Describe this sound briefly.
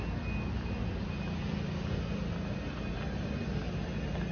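City street traffic.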